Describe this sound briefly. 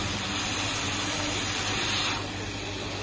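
Hot-air rework station blowing a steady hiss of hot air onto a phone motherboard to melt the solder under the network IC so it can be lifted off.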